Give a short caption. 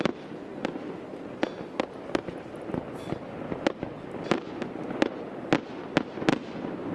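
Fireworks display: aerial shells bursting one after another, about a dozen sharp bangs over a steady background rumble.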